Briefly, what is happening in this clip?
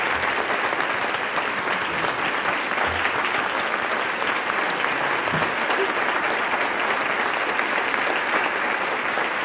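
A large audience applauding, dense and steady.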